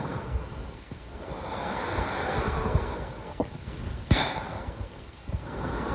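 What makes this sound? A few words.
breathing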